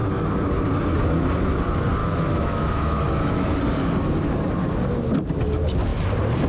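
Outboard motor on a racing aluminium dinghy running flat out, a steady high-revving drone with rushing water and wind noise. It wavers briefly a little over five seconds in.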